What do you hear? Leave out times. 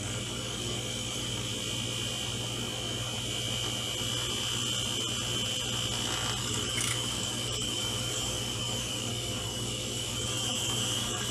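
Aerolatte battery-powered handheld milk frother running with a steady buzz, its whisk spinning in a glass mug to aerate hot cocoa made with fat-free half and half.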